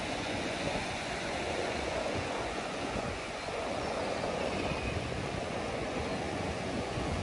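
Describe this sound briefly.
Small waves washing steadily onto a shallow sandy shore, with wind buffeting the microphone.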